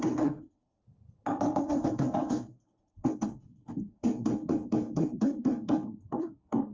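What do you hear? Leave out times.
Rapid back-and-forth scraping on a plywood drawer, a hand tool or abrasive worked along the wood with the hollow drawer box resonating.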